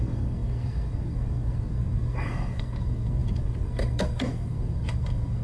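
A few light metallic clicks and taps as the mower handle's knob and bolt hardware is worked by hand, in a cluster about three and a half seconds in, over a steady low hum.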